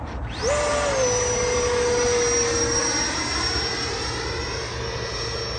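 The 80 mm electric ducted fan of an FMS Rafale model jet spools up sharply about half a second in, then holds a steady high-pitched whine that settles slightly lower in pitch.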